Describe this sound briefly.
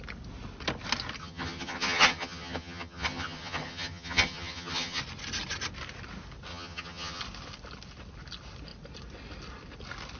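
A person chewing and biting into a sandwich.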